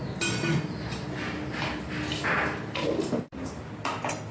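Stainless-steel mixer-grinder jar being handled: metal clinks and knocks, a few sharp ones about half a second in and more around two and a half to three seconds in.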